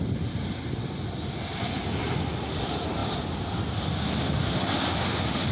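Jet engines of a Boeing 737 airliner running as it rolls down the runway after landing: a steady, dense rumble and roar, its higher hiss growing stronger from about one and a half seconds in.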